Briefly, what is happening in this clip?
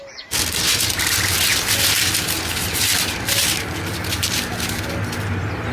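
Small birds chirping in short repeated calls and trills over faint background noise.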